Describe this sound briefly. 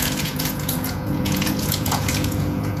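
Close-up chewing of a crispy fried chicken burger: many small, irregular crunches.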